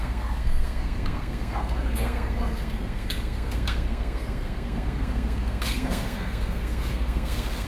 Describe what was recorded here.
In convenience stores, The weather is very hot, Binaural recordings